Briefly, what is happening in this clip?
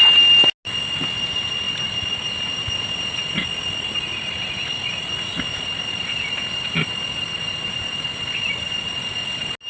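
Insects outdoors making one steady, high-pitched, whining drone that is louder in some stretches than others.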